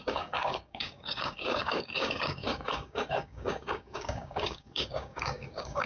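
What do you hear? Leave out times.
Close-miked chewing of spicy cheese fried instant noodles and fried egg, with many small wet mouth clicks. It starts with a loud slurp of noodles and ends with crisp crunches from bites of raw lettuce.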